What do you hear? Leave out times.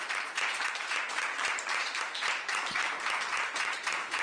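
Audience applauding.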